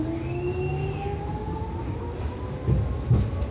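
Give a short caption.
Inside a Seibu 2000-series electric train: after a few heavy thumps, the train pulls away and its traction motors whine, rising steadily in pitch as it gathers speed over a running rumble.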